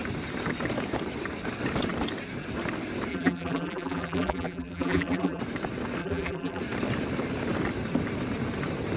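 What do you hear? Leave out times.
Mountain bike riding down a rough trail: a steady rush of tyre noise broken by many small clatters and knocks from the bike.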